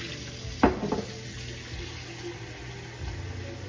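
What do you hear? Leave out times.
Kitchen tap running steadily, filling a bowl with cold water.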